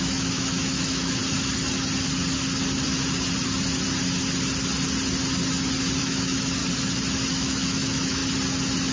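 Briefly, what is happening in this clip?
Atlas Copco ZA 6 oil-free air compressor running steadily under load: a constant hum with one strong steady tone over an even hiss.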